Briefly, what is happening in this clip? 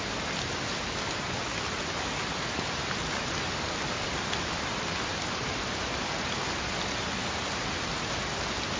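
Steady rain falling, an even hiss of many drops, with now and then a single sharper drop standing out.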